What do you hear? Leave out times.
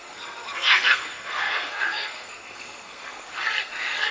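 Birds calling in the surrounding trees.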